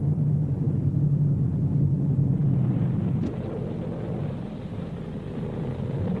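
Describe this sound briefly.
Piston engines of a B-29 bomber droning steadily.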